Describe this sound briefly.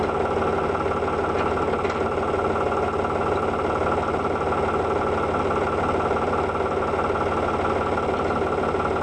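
Tractor engine idling steadily.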